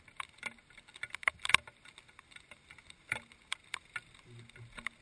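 Raindrops tapping irregularly on a GoPro camera's housing, several sharp taps a second at uneven spacing.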